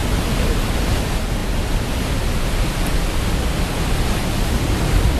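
Steady, loud rushing of a waterfall at close range, a continuous roar heaviest in the low end.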